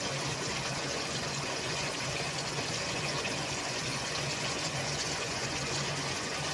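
A pan of beef offal in tomato sauce simmering on the stove, bubbling and sizzling steadily with a dense fine crackle, over a faint low hum.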